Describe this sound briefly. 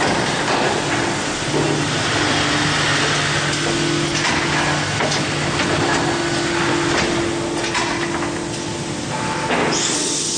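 Factory hall ambience: a steady machine hum under a constant hiss.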